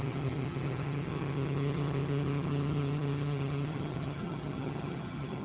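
Triumph 900 triple's three-cylinder engine running through a 3-into-1 exhaust under way on the road, its note rising slowly and then dropping about four and a half seconds in.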